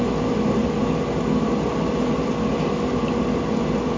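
Kitchen range hood fan running: a steady hum with a faint even hiss.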